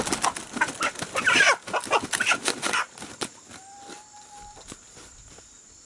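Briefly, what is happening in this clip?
Slow-growing white broiler chicken clucking and squawking as it is handled.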